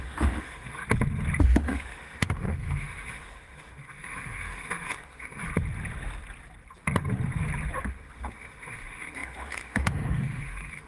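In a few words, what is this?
canoe paddling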